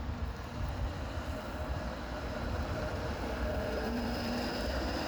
Soundscapes > Urban
A tram passing the recorder in a roundabout. The sound of the tram accelerating can be heard. Recorded on a Samsung Galaxy A54 5G. The recording was made during a windy and rainy afternoon in Tampere.